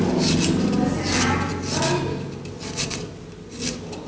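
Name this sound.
knife cutting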